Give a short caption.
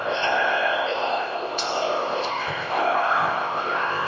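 Basketball game in a large gym: a ball dribbled on the hardwood court with short knocks, under the steady chatter of spectators.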